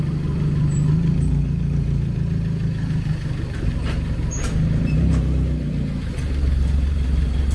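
Motor vehicle engines in street traffic close by: a low rumble that swells twice and settles lower near the end, with a few faint clicks.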